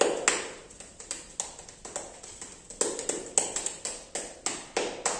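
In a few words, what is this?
razor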